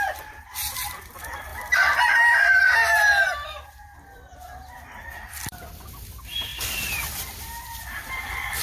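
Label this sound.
chicken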